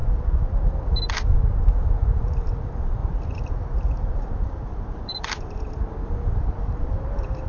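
Wind buffeting the microphone of a kite-borne camera rig, a low rumble with a faint wavering hum. Two sharp clicks, about four seconds apart, each just after a short high beep.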